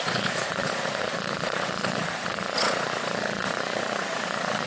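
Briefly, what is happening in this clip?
Domestic cat purring softly and steadily, with some light rustling.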